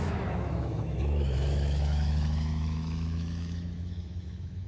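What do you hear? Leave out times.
Antique Brockway trucks' engines driving past one after another, three passes, each engine note dropping in pitch as the truck goes by.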